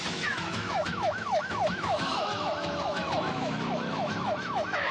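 A siren yelping in quick rising-and-falling sweeps, about three a second, as part of a night city street soundtrack. A steady tone takes over near the end.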